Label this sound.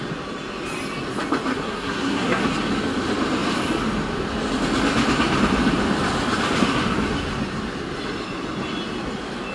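freight train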